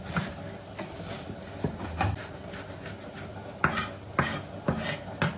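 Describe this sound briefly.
Santoku-style knife chopping onion on a wooden cutting board.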